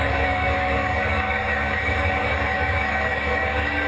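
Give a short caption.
Suzuki GSX-R600's inline-four engine running hard on track, heard from the bike with heavy wind noise on the microphone. The engine pitch dips a little early on.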